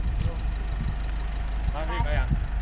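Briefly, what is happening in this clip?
Vehicle engine idling steadily, a low hum.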